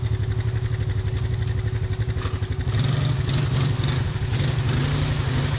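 ATV engine pulling under load through a deep, water-filled mud rut, its low pulsing rumble rising in pitch and getting louder about halfway through as the throttle opens, with muddy water splashing.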